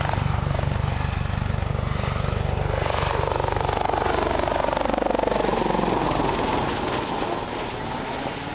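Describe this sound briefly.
Airbus Helicopters EC120B Colibri with a Turbomeca Arrius 2F turboshaft flying past overhead: fast rotor blade thudding with a whine that falls in pitch as it passes.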